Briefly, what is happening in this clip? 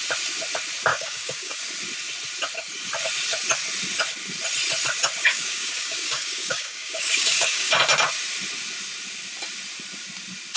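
A flat metal spatula stirring and scraping grated squash around a hot metal kadai, with many short scrapes and clicks against the pan.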